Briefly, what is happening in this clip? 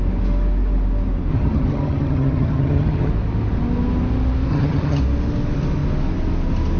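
Scania K230UB bus's 9.3-litre five-cylinder Scania DC9 diesel and ZF Ecomat 6HP504C automatic gearbox heard from inside the cabin under way, with a steady low rumble. Its whine drops and climbs again several times as the gearbox changes gear.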